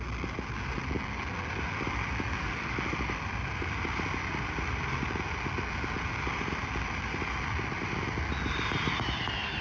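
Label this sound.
fireworks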